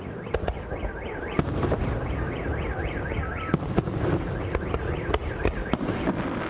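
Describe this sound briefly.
Fireworks display: aerial shells banging in quick succession over continuous crackling.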